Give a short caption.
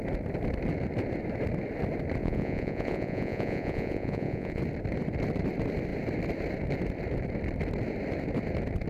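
Motorcycle riding at a steady road speed, heard mostly as loud, steady wind rush over a bike-mounted camera's microphone.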